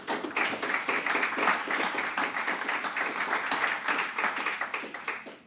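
Audience applauding, many hands clapping together, fading out near the end.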